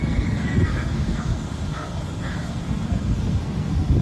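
A horse whinnying faintly: a high, wavering call that breaks into a few short rising-and-falling notes, ending about two and a half seconds in.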